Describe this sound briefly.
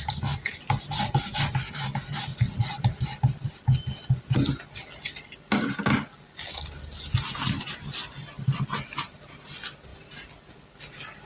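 Kitchen knife shaving the skin off a breadfruit: faint, irregular scraping and cutting with occasional light knocks on the cutting board, broken by short quiet pauses.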